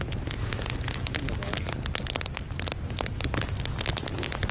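Small stick-and-branch campfire crackling, with irregular sharp snaps and pops over a low steady hum.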